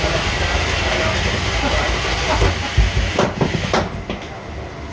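Antweight combat robots fighting: a steady whirring hiss from a spinning weapon and drive, then a quick run of five sharp clanks of metal hitting metal, about two and a half to four seconds in. After the clanks the whirr drops quieter.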